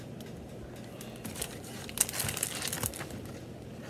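Paper pages of a graphic novel rustling as the open book is handled close to the microphone, with a few brief crinkling rustles about two to three seconds in.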